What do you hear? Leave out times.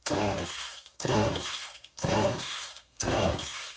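McCulloch PM 700 two-stroke chainsaw being pull-started.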